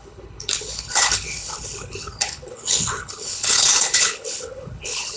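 Small metal parts (nuts, bolts, washers and springs) clinking and rattling in a stainless steel bowl as a hand rummages through them. The clatter comes in several short bursts, the loudest about four seconds in.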